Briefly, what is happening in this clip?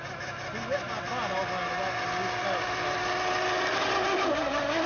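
Electric 1/10-scale RC racing boats running at full speed, their motors giving a high whine whose pitch wavers.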